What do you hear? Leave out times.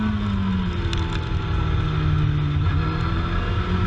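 Kawasaki ZX-12R inline-four engine of a racing sidecar, revving hard up and down through the gears at speed, its pitch dropping sharply at each upshift.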